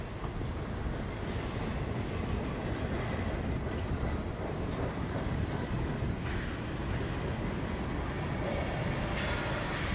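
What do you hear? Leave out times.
Freight train of tank cars and covered hoppers rolling past on a curve.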